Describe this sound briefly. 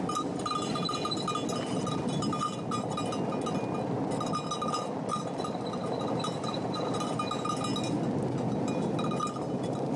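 Steady rumble of an ATV's tyres rolling along a dirt forest track as a team of huskies pulls it.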